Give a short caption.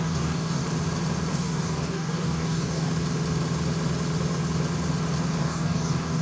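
A truck engine running steadily at a constant speed, driving the PTO hydraulic system of an ANFO bulk-mixing auger unit, which is under pressure.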